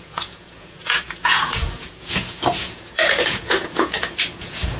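Scattered light clicks and short rustles from a cup and drinking straw being handled.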